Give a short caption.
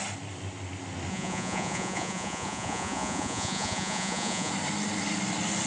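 V6 banger race cars running laps on an oval track, their engines rising and falling in pitch as the cars come by and move away.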